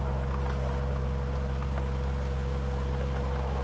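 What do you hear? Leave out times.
Miniature railway diesel locomotive's engine running steadily at one speed, with a steady whine above it.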